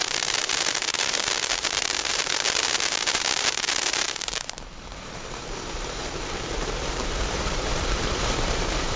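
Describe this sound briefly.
Bare Knuckle Fighting fountain firework burning: a steady hiss of spraying sparks.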